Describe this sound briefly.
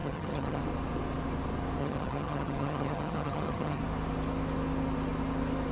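Claas Lexion 760 combine harvester's diesel engine running steadily while the combine drives into a shed.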